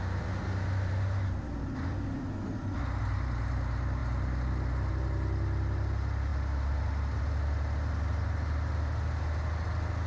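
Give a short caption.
Nissan Diesel KG48U truck crane's 12.5-litre PF6TB turbocharged intercooled diesel engine running steadily under way.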